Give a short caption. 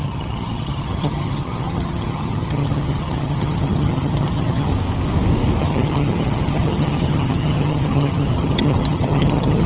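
Wind buffeting the microphone of a handlebar-mounted action camera as a mountain bike rolls along a paved trail, a steady loud rumble.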